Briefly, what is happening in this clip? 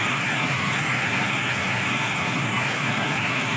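Diesel engine running steadily, driving the gearbox and drill rod of an R75 well-drilling rig.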